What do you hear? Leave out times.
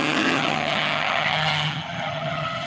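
A car doing a burnout: the engine revs up and down while the spinning tyres screech on the asphalt.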